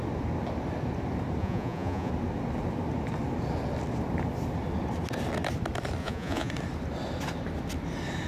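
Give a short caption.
Steady low background rumble of a gym room.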